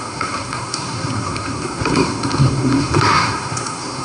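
Computer keyboard keystrokes: a few scattered, quiet taps, the loudest a little past three seconds in.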